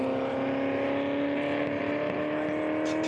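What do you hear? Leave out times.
Four-cylinder engine of the Nebulous Theorem 3 streamliner accelerating away on a land-speed run on the salt.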